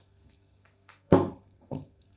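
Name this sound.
pouring liquid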